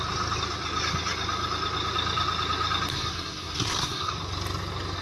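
Swaraj 855 tractor's diesel engine running with a steady deep rumble, with a short loud clatter about four seconds in.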